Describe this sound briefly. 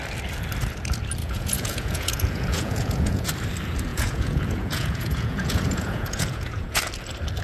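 Footsteps crunching on shingle.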